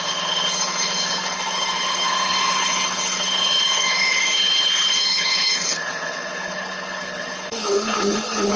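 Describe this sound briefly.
Power woodworking tools, one after another. First a wood router whines at a high pitch that wavers as it cuts.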